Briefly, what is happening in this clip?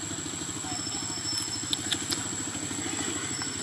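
A small engine running steadily at idle, with a fast even pulse.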